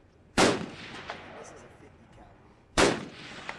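Two single loud gunshots, about two and a half seconds apart, each followed by a long echo that dies away.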